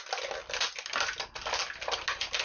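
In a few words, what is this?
plastic packaging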